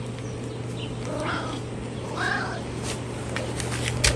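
Domestic cat meowing twice, two short calls about a second apart. Near the end come a few sharp knocks, over a low steady hum.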